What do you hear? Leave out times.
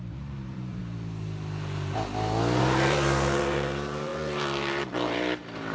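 Quad built around a KTM 1290 Super Duke's V-twin engine approaching and passing under power.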